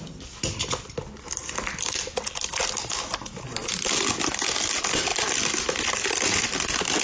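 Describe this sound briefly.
A cardboard trading-card hanger box being torn open and its cellophane-wrapped card stack crinkled out.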